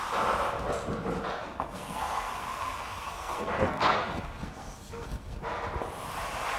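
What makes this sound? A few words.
plastering trowel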